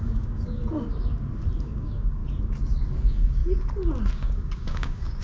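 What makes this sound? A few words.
puppy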